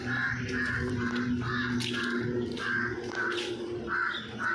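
A crow cawing over and over, about two calls a second, pausing briefly near three and a half seconds in, over a steady low hum.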